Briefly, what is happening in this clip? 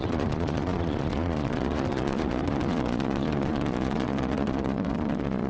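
Space Shuttle Discovery's launch, heard as a loud, steady roar of its rocket engines during the climb after liftoff.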